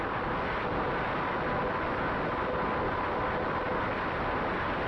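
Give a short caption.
Finwing Traveler RC plane in cruising flight, heard from its onboard camera: the steady whine of its brushless electric motor and propeller over a loud, even rush of wind.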